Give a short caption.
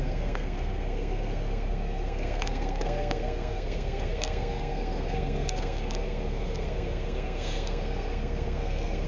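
Bus diesel engine running in slow traffic: a steady low drone that holds level throughout, with a few faint clicks.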